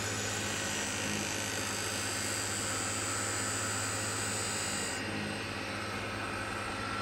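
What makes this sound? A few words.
wood lathe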